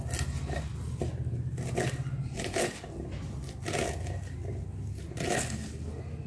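Kitchen knife slicing through a bunch of fresh safflower (kardai) leaves on a wooden chopping board: irregular crisp cuts, with the blade knocking on the board about a dozen times, over a low steady hum.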